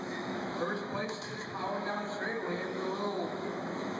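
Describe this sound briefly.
Electric 1/10-scale 2WD RC buggies racing on an indoor dirt track, a steady running noise of motors and tyres, with indistinct voices over it.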